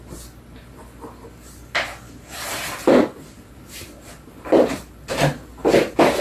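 A pen scratching on paper, then a sharp knock and a few lighter knocks and rustles as the pen and paper are handled on the desk.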